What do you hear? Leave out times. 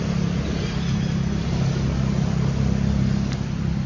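Low, steady rumble of a motor vehicle's engine.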